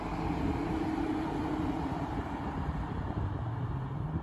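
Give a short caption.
Heavy trucks driving past on a road, their diesel engines running and tyres on the tarmac, in a string of short takes that change abruptly several times.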